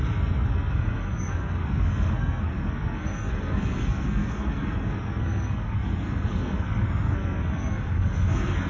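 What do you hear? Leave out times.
CSX freight train of intermodal containers passing over a level crossing, a steady low rumble heard from inside a stopped car.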